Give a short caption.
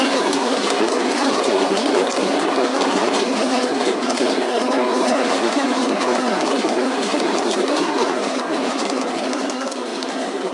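Road noise of a car driving at speed on a highway, heard from inside the cabin.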